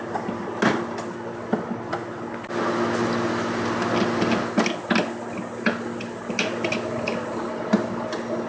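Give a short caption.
Irregular clicks and knocks of plastic and metal as a meat-mincer attachment's metal feed tube and plastic locking ring are fitted onto an electric juicer-set motor base, over a steady low hum.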